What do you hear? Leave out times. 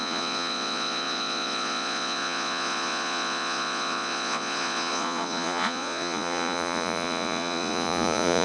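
Motorcycle engine running at road speed under steady wind rush. The revs drop and rise several times as the rider slows and accelerates.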